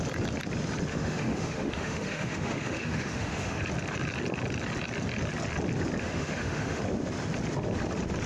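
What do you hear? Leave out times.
A motorcycle riding along, its engine and road noise heard as a steady rush, with wind blowing on the phone's microphone.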